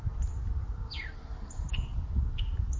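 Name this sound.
bird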